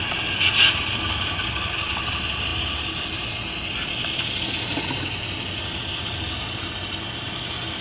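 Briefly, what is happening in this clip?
HO scale model diesel locomotive running with a short train: the whine of its motor and gears, its pitch drifting slowly as the speed changes, over wheel noise on the rails.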